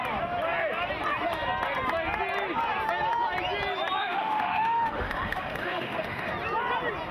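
Many voices shouting and calling out over one another at a lacrosse game, with no single clear word standing out.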